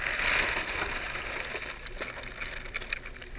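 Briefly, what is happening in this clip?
Chunks of wood poured from a sack into a wood-gas gasifier's hopper, a continuous rattling and sliding with the sack rustling, over the low hum of the truck's engine idling on gasoline.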